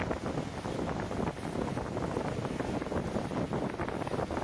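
Wind buffeting the microphone of a camera on a moving motorcycle, over the running motorcycle engines and road noise.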